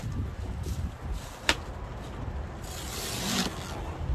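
Boxes and packaging being handled: two sharp clicks, then a brief rustle about three seconds in, over a steady low rumble.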